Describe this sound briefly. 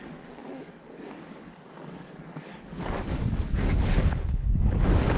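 Wind buffeting a skier's camera microphone during a fast descent.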